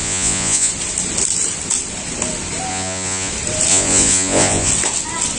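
Split bamboo strips being handled, with scattered sharp clicks and knocks as the pieces are worked, over a steady high-pitched background buzz.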